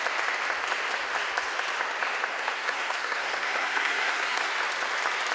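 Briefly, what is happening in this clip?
Audience applauding, dense clapping at a steady level throughout.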